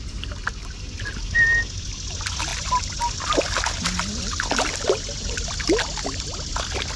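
Hooked brown trout splashing and thrashing at the surface of a shallow creek as it is played toward the landing net, with irregular splashes over the stream's steady trickle, growing busier from about two and a half seconds in.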